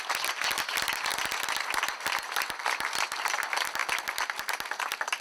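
Audience applauding: dense, loud handclaps that thin out near the end.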